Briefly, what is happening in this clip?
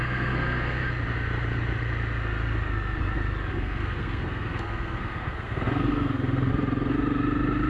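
Honda CRF250 Rally's 250 cc single-cylinder four-stroke engine running steadily as the motorcycle rides along a dirt road.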